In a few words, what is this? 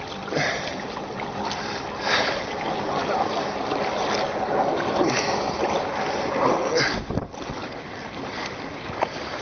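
kayak paddle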